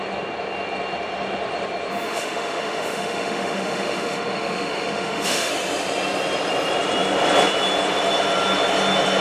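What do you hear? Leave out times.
Diesel locomotives at the head of a CN freight train approach and pass, their engines running with a steady low drone.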